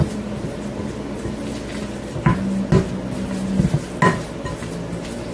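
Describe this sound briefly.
A spoon stirring cooked red lentils and bulgur in a glass mixing bowl, striking the glass now and then with about six sharp knocks spread unevenly through the stirring.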